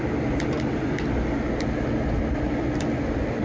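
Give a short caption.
Steady background hum with faint, sharp little clicks scattered through it, from gloved hands handling and eating shellfish.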